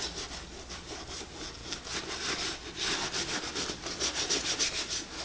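Gloved hand rubbing leather conditioner into the old leather upper of a Clarks Wallabee boot with quick, repeated back-and-forth strokes, a soft, even swishing.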